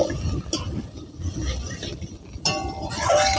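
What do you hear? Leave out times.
A flat metal spatula stirring and scraping watery gravy in a metal kadai, knocking and clinking against the side of the pot.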